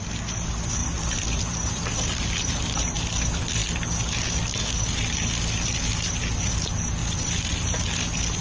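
Water spraying steadily from a garden hose and splattering on the grass.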